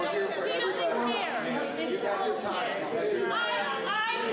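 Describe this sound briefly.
Speech only: a woman speaking heatedly over several other voices talking at once.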